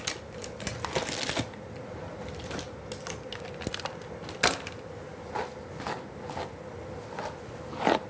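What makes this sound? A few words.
crackling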